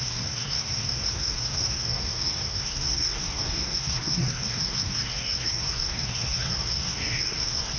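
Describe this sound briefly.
Steady high-pitched drone of insects.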